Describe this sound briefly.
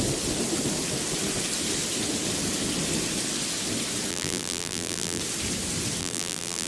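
Thunderstorm.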